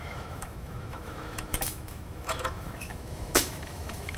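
A few short, sharp metallic clicks and clinks from locking pliers being handled on a wooden stick held with steel hose clamps, the loudest about three and a half seconds in.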